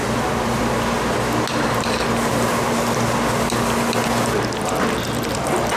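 Metal chopsticks mixing jajangmyeon noodles into thick black bean sauce in a bowl: a few sharp clicks of the chopsticks against the bowl in the middle, then wet squishing near the end, over steady room noise with a low hum.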